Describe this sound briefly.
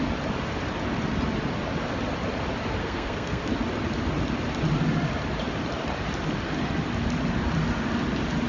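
Steady rushing noise of travel along a rain-wet street: tyres hissing on wet pavement and wind, over a low rumble of traffic.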